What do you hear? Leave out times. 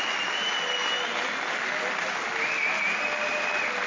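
Crowd applauding steadily, with a few voices calling out over it.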